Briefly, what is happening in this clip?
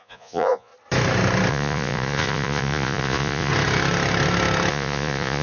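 An all-terrain vehicle's engine running steadily while the quad is driven along a rough dirt track, with rumble and wind noise.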